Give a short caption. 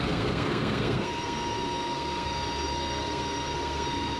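Aircraft engines running steadily, heard from inside a cargo aircraft's hold with the rear ramp open.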